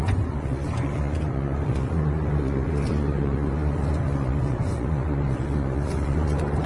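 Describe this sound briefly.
Steady low rumble of a Kia car driving, heard from inside the cabin, with a few faint clicks.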